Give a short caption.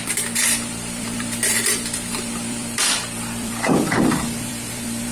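A steady low hum with a faint frying sizzle.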